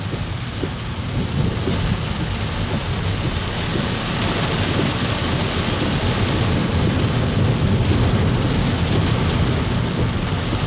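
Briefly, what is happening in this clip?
Heavy rain drumming on a car's roof and windscreen, heard from inside the car, over a steady low rumble.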